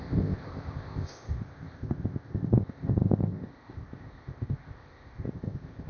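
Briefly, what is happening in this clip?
Large tour bus moving along.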